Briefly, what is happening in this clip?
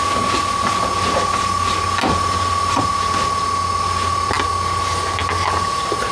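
Hand screwdriver working a screw in a metal door strike plate: scattered sharp clicks of steel on the screw and plate.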